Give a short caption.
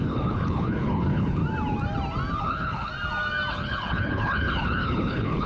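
Fire engine's emergency siren on a call, sounding a slow rising-and-falling wail together with a fast yelp, over the rumble of the truck and traffic.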